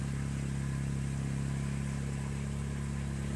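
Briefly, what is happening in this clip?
Polaris utility side-by-side's engine running at a steady low speed, a constant drone.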